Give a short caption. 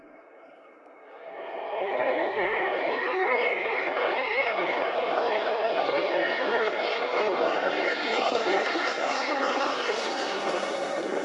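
Airbus A320-211's CFM56 jet engines on landing approach, loud as the airliner passes close overhead, with whining tones that slowly fall in pitch.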